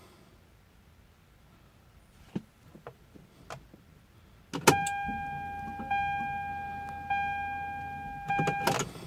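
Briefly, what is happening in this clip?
Small key clicks.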